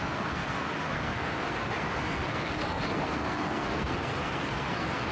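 Steady rush of flowing water, with a few faint, short, high bird chirps around the middle and again near the end.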